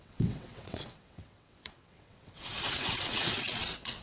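Handling noise from the LEGO set and the camera: a few small clicks, a single sharp click just under two seconds in, then about a second and a half of loud rustling and scraping near the end.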